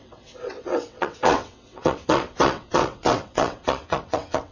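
Small hammer tapping a pin into a 1911 pistol's frame to seat the mainspring housing: a quick series of sharp metal taps, about four a second, coming a little faster near the end.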